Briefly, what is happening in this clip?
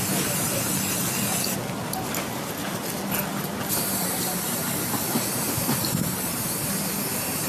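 Aerosol spray-paint can hissing in long steady bursts as paint is sprayed onto a board.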